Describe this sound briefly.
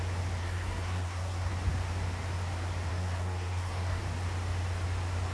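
Pool fountains and a falling water feature splashing: a steady, even rush of water, with a steady low hum underneath.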